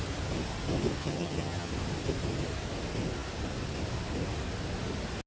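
A swollen, muddy river rushing over rocky rapids: a steady rush of water that cuts off suddenly near the end.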